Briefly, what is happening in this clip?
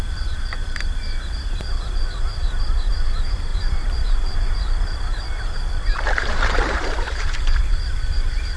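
Outdoor marsh ambience: a steady low rumble under a high, evenly pulsing trill that runs throughout.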